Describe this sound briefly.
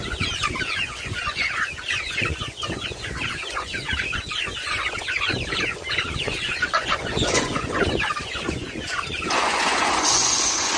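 A flock of chickens clucking and chattering without a break.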